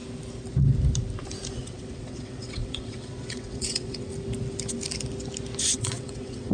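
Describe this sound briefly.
Handling noise from a metal tin of Aaron's Thinking Putty and the putty itself.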